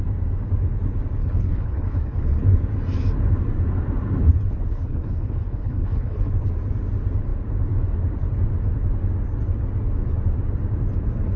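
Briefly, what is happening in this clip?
Steady low rumble of road and tyre noise heard inside a Hyundai SUV's cabin while it cruises at freeway speed.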